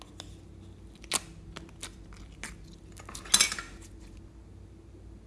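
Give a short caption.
Hard plastic slime container being opened and handled: a handful of sharp plastic clicks and cracks.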